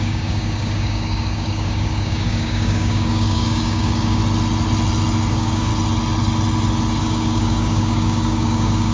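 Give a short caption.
Diesel engine idling steadily on a stopped welded rail train, a constant low hum with no change in speed.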